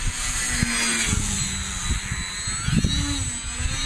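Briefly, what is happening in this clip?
Electric RC aerobatic foam plane's Turnigy 3542 1250Kv brushless outrunner motor driving a 12x6 propeller, its buzz rising and falling with the throttle.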